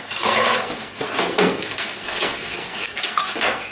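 Cardboard shipping box being opened by hand: irregular rustling, scraping and sharp clicks of the flaps and packing inside.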